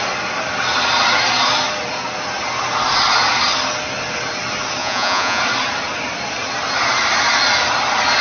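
Vacuum running as it pulls pet hair out of couch upholstery, its sound swelling and easing every two to three seconds as the nozzle is worked over the fabric.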